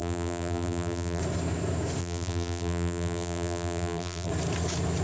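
A steady low rumble, with a few short crunches of footsteps on dry leaf litter about four seconds in.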